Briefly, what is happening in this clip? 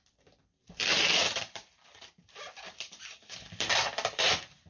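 Padded paper mailer being torn open and handled, with irregular bursts of ripping and crinkling and a longer stretch of rustling as it is emptied.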